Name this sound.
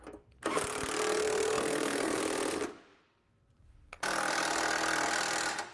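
impact wrench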